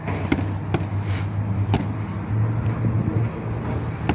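Boxing gloves smacking against focus mitts in a pad-work drill: four sharp slaps, two close together about half a second apart near the start, one about two seconds in and one near the end.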